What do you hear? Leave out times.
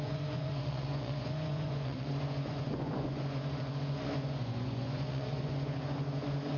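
Parrot AR.Drone quadcopter's four electric motors and propellers, heard from a camera mounted on the drone: a steady buzzing hum whose pitch dips and recovers several times as the motors change speed to steer and hold position.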